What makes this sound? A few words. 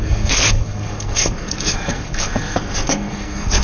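climbing gear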